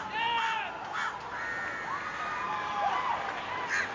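Cricket players shouting in celebration as a wicket falls: a few short, loud cries in the first second, then longer cries around the middle.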